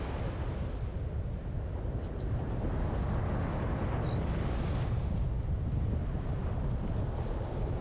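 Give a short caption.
Ocean surf breaking and washing up a sandy beach.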